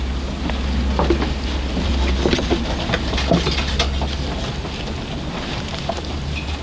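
Pet fancy rats eating from a ceramic bowl in bedding of wood shavings: a run of small, irregular clicks, ticks and rustles, busiest in the first half.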